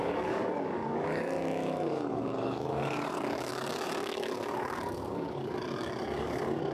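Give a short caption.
Several pickup truck engines revving hard during burnouts, their pitches climbing and dropping over one another without a break, over the hiss of tyres spinning on the pavement.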